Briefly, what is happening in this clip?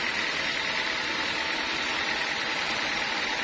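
Large band sawmill running, its blade sawing lengthwise through a big log with a steady, loud whine.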